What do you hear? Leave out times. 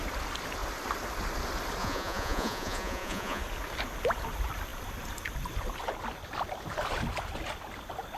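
River water burbling and lapping against a kayak's hull as it drifts through rippling current, with many small splashes throughout and a low rumble underneath.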